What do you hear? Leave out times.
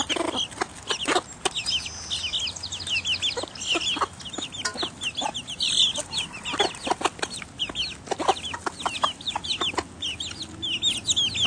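A flock of hens clucking while chicks peep in many short, high cheeps.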